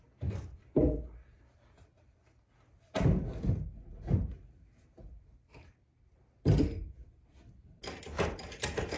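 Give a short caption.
A heavy 6x6 pressure-treated timber being manhandled into place as a barn wall sill, knocking and thudding against the ground and the wall framing in irregular heavy thumps.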